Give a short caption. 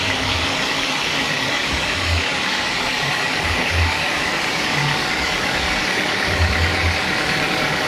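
Home-built band sawmill running, its blade sawing lengthwise through a teak log with a steady, loud noise.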